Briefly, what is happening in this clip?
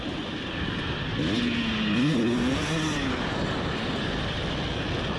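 Husqvarna TC250 single-cylinder two-stroke motocross engine heard from on the bike, revving up and falling back as the rider works the throttle.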